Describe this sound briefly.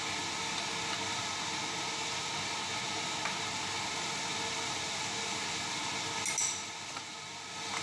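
Steady frying noise from chopped tomatoes cooking in a stainless frying pan on a gas burner.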